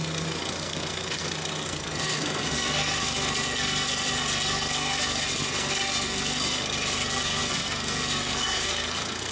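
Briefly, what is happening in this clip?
Toyota Van Wagon's four-cylinder engine idling with its exhaust rattling. The muffler hangs on a loose, half-clamped flexible pipe, and the owner is sure the rattle comes from inside the muffler.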